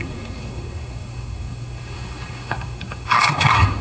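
Mostly quiet, then near the end a brief clatter of several sharp plastic knocks as the weighted 3D-printed trap door of a pop-bottle mouse trap swings shut behind a mouse, a sign the trap has sprung with the mouse inside. A single faint tick comes a little earlier.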